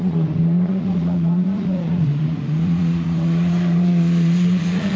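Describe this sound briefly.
Autocross race car engines revving hard, pitch rising and falling through gear changes and lifts as the cars slide around a dirt track.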